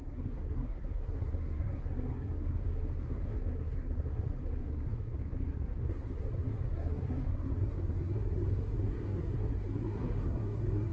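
Suzuki Gladius 400's V-twin engine running steadily at low speed through a slip-on exhaust, heard from on the bike, its pitch edging up slightly near the end.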